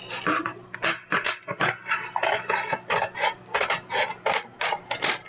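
Scissors snipping at the pencil set's plastic packaging: a rapid run of sharp plastic clicks and snips, about four a second, starting about half a second in.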